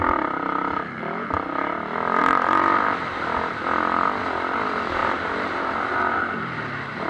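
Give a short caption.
Motocross bike engine heard from the bike itself, revving up and dropping back again and again as the rider accelerates, shifts and backs off through the track's corners.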